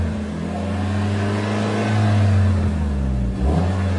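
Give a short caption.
Nissan NV350 Caravan's QR20DE 2.0-litre four-cylinder petrol engine, heard through a Fujitsubo Authorize R muffler and a Genb Super Catalyzer sports catalytic converter. It idles steadily.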